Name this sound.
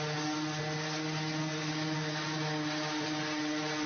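power tool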